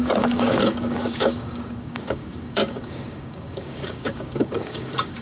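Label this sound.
handling knocks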